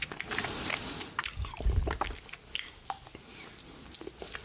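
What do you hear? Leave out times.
Close-miked wet mouth sounds of licking and sucking a rainbow candy cane: a steady run of smacks, slurps and clicks.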